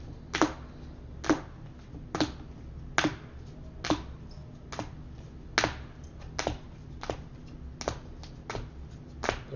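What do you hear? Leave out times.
Rigid plastic card holders clacking against each other as graded-style sports cards are flipped one by one from the front to the back of a stack.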